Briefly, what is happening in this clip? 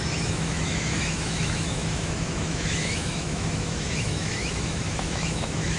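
Outdoor park background.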